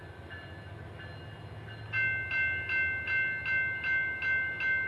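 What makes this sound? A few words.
crossing bell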